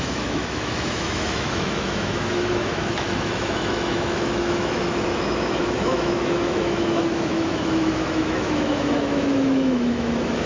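Steady engine drone with a faint high whine; a lower tone slides down in pitch over the last couple of seconds.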